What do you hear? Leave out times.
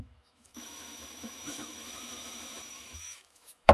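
Wooden block knocked and set down on a wooden workbench.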